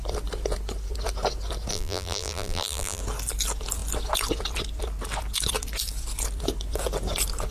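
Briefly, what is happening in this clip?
Close-miked eating: braised pork belly and enoki mushrooms being bitten and chewed, with many small crunches and sharp mouth clicks.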